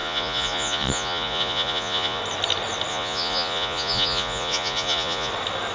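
Distant diesel locomotive hauling a passenger train, heard as a faint steady rumble under insects chirping in quick pulses and short bird calls.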